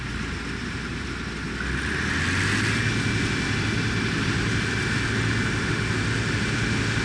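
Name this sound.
combine harvester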